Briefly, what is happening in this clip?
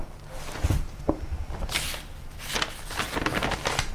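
Paper pages of a stapled booklet rustling as they are handled and turned, in a series of short bursts.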